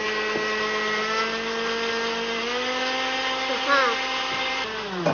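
A motor running with a steady pitched hum. Its pitch rises slightly about two seconds in, then falls as it winds down near the end.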